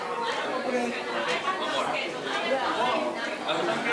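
Many people chatting at once in a large hall, voices overlapping with no one speaker standing out.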